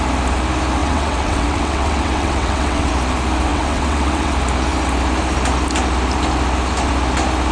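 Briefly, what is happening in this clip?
Engine of a catenary works train idling steadily.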